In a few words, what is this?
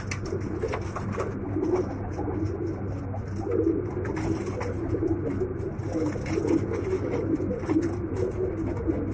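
pigeon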